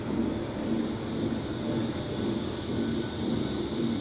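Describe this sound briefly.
ASEA traction elevator car, Otis-modernised, travelling down several floors: a steady ride rumble with a faint high whine.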